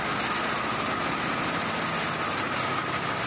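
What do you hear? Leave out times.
Fiberglass mesh warp knitting machine running at speed: loud, steady mechanical noise with a constant high whine through it.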